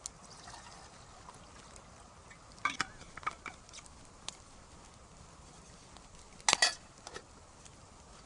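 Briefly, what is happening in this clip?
Hatchet chopping a stick into kindling against a log.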